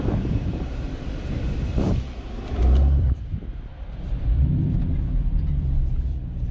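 Jeep SRT's V8 running through a fully straight-piped exhaust at low speed, a deep steady rumble. It has a short louder blip about two and a half seconds in.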